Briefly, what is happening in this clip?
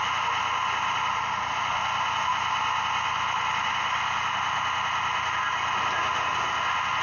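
Steady static-like hiss.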